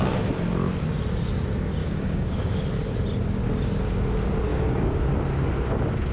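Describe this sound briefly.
A road vehicle's engine running while on the move, with steady road and wind noise.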